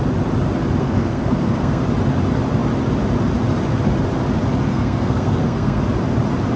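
Single-phase 120-volt motor of a belt-driven exhaust fan humming steadily while stalled: it is trying to start but cannot turn over, a sign of a bad start capacitor.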